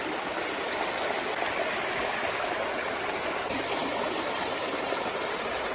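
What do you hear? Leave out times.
Creek water rushing over a low rock cascade, a loud steady splashing rush.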